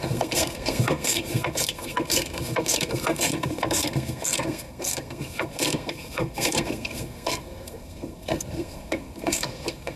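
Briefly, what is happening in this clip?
Hand ratchet wrench clicking while tightening the nuts on the carburetor mounting studs of an Onan QG 4000 generator.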